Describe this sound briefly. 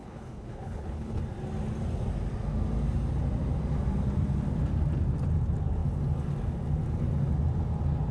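Car driving along a road.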